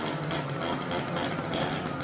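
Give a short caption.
Two-stroke speed boat petrol engine running on the bench just after starting, uneven and clattery.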